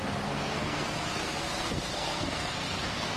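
Motor scooter riding through street traffic: steady engine and road noise, with wind on the microphone.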